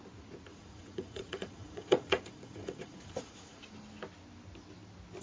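Small metallic clicks and taps of circlip pliers working a circlip onto a Mobylette engine's piston, with a few sharper clicks about two seconds in and near the end.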